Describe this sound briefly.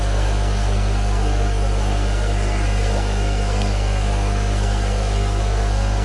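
Steady low electrical hum of running aquarium equipment, with an even hiss over it and no change throughout.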